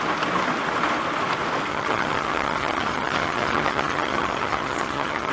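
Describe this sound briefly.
Steady rain falling.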